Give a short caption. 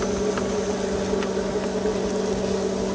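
Electric potter's wheel motor humming steadily while wet hands squeeze and cone up clay on the spinning wheel head, with soft wet rubbing and a few faint ticks.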